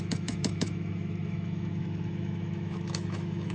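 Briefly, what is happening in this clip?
A steady low mechanical hum throughout.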